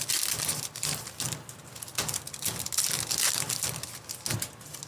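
Crinkling and rustling of foil trading-card pack wrappers and cards being handled, in a string of short irregular bursts.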